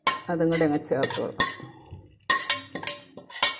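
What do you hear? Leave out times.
Steel ladle clinking and scraping against a metal plate and a metal kadai as fried onions are scraped into the chicken roast.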